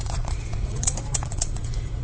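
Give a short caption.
Scattered light clicks and taps at an irregular pace over a steady low hum.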